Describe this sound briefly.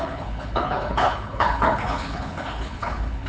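Irregular metallic clinks and knocks from a flat-pack metal desk frame being assembled by hand, as bolts and frame parts are handled against the metal legs and the tile floor.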